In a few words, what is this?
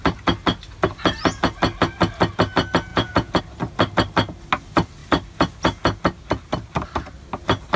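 knife chopping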